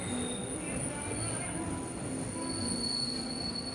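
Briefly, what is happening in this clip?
MBTA Blue Line subway train pulling into the station, its wheels squealing in several held high tones over a steady rumble.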